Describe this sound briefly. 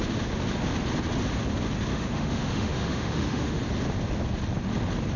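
Car driving at a steady speed: an unbroken rush of wind and road noise over a low, steady engine hum.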